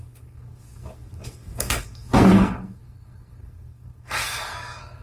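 A person breathing, with a few small clicks and taps, a short louder noise about two and a half seconds in, and a breathy sigh near the end, over a low steady hum.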